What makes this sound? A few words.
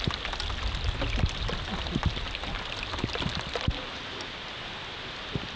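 rain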